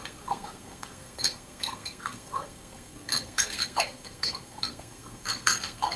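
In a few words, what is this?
spoon and jar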